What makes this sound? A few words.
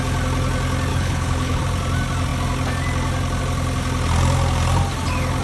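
engine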